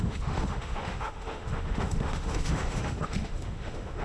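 A dog panting hard close to the microphone, with a quick, uneven run of soft knocks and thumps.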